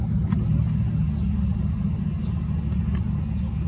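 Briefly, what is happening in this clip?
Steady low rumble of an idling motor vehicle, with a few faint high chirps over it; no siren tone is heard.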